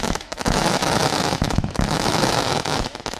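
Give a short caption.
Fireworks.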